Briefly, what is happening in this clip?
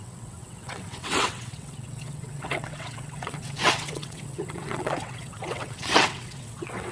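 Muddy water being bailed with a plastic bucket.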